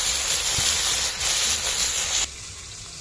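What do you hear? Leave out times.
Turmeric-coated pieces of mrigal carp sizzling as they fry in hot oil in a kadai.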